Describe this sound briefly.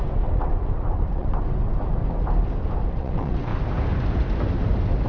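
Experimental sound score for the performance.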